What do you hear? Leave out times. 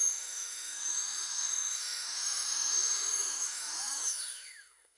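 Flextail Max Pump 2 Pro electric air pump running in deflate mode, sucking the air out of an air mattress: a steady high whine over a rush of air.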